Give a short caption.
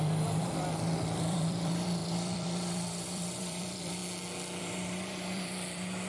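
Farm tractor's diesel engine at full throttle, pulling a weight-transfer sled down a tractor-pull track.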